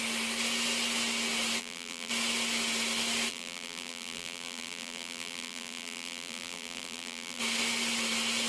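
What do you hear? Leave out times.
Countertop blender running steadily at an even pitch, puréeing chopped onion, bell peppers, cilantro, garlic, water and spices into a sofrito/adobo paste.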